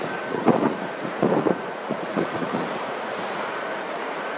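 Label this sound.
reversing alarm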